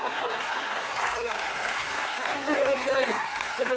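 Studio audience applauding, with laughing voices over the clapping in the second half.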